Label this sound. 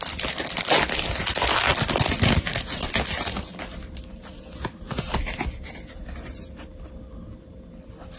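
foil wrapper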